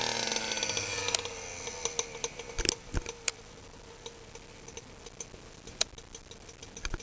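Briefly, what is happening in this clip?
British Seagull two-stroke outboard motors running at a steady pitch.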